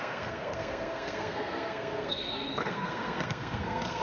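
Volleyballs being hit and bouncing on a sports-hall floor: a series of separate sharp slaps and thuds, with voices in the background and a brief high squeak about halfway through.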